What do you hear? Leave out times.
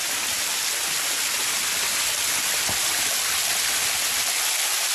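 Thin waterfall spilling and splashing down a layered sandstone rock face: a steady hiss of falling water.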